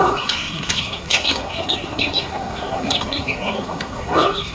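Domestic chickens clucking, with short high calls repeating throughout, a few sharp clicks, and a lower cluck near the end.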